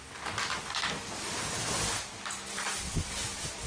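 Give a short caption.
A hard plastic toy case being opened and the small plastic toys inside handled: light clicks and knocks.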